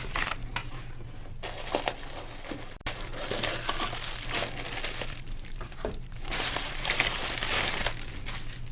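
Bubble wrap and packaging crinkling in irregular rustles as hands open a small cardboard box and unwrap the device inside.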